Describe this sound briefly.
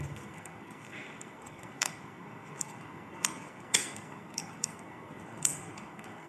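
Wooden popsicle sticks and a rubber band being handled: about half a dozen faint, scattered clicks and ticks as the rubber band is wound on to bind one end of a stick whistle.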